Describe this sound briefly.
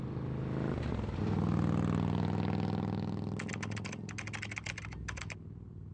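Harley-Davidson touring motorcycle's V-twin running through Vance & Hines Twin Slash round slip-on mufflers: it revs up as it pulls away.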